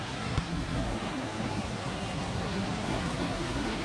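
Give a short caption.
Waterfall's steady rush of falling water.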